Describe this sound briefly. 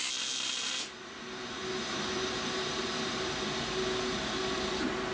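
Electric welding arc on steel.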